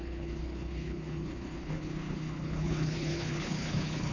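A steady mechanical hum, a low engine-like drone with a few held tones, growing slightly louder over the few seconds.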